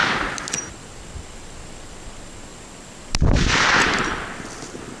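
Marlin 1894 lever-action .44 Magnum rifle: a single shot a little over three seconds in, followed by an echo rolling back off the woods and fading over about a second and a half. Before it, the echo of the previous shot dies away and a few short clicks are heard.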